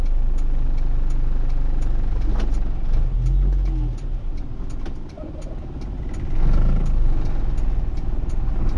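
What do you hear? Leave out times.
Low rumble of a Honda Odyssey RA6 driving slowly on wet streets, heard from inside the cabin, with rain drops ticking on the windshield.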